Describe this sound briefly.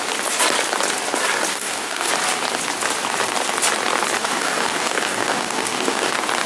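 Steady rain falling on asphalt pavement, an even hiss dotted with sharper ticks of single drops.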